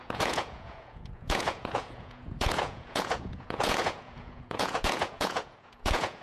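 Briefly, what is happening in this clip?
Glock pistol fired in a fast string at steel plates.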